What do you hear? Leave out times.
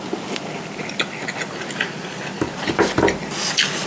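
A person eating instant cup noodles close to the microphone.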